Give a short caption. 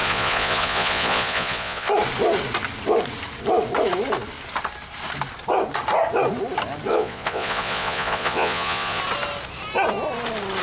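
Leaves and twigs rustling as a cloth sack on a pole is pushed up among branches under a red ant nest, over a steady high hiss.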